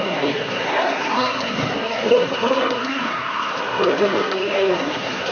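Indistinct conversation of people in the room, over the light clicking of an HO scale freight train's wheels rolling over the track.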